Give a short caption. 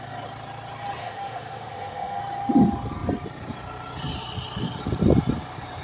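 Vehicle engine running with a steady hum while riding along.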